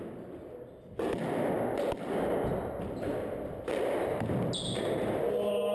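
Squash rally: the ball struck by the rackets and hitting the walls, about four sharp cracks echoing in the enclosed court, with a brief high shoe squeak on the wooden floor near the end.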